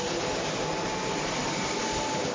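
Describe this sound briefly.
Dyson Cyclone V10 Animal cordless stick vacuum running over a shaggy carpet: a loud suction hiss with a high motor whine.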